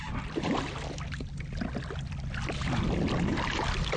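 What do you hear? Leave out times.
A hooked redfish thrashing at the surface beside a kayak.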